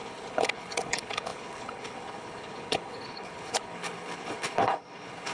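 Scattered light clicks and clinks of small steel parts of a three-jaw scroll lathe chuck being handled as it is taken apart, with a louder double knock near the end as the chuck body is worked on.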